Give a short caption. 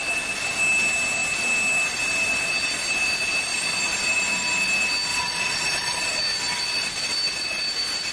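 Loaded tank cars of a freight train rolling through a tight curve, their wheel flanges squealing against the rail over a steady rumble of wheels. The squeal holds several high steady pitches.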